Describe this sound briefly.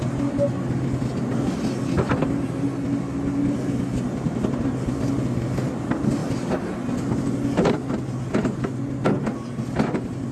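Hydraulic excavator's diesel engine running steadily under work, with many short knocks and clanks from the machine as it digs and dumps earth.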